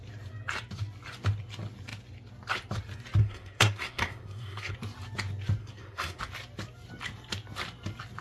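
Gloved hands kneading a ball of butter cookie dough on a countertop: irregular soft slaps and crackles of dough and disposable gloves, with one sharper slap about three and a half seconds in, over a low steady hum.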